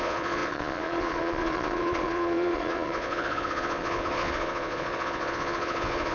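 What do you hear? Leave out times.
Electric hand mixer running steadily, its beaters whisking thick chocolate cake batter in a bowl. The motor hum rises a little in pitch now and then.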